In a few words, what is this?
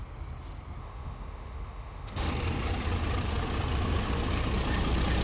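diesel locomotive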